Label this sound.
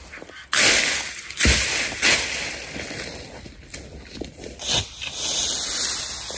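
dry reeds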